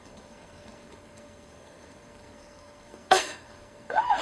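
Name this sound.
cough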